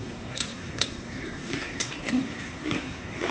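A man chewing a mouthful of hand-mixed rice, with soft wet mouth clicks and smacks scattered through it.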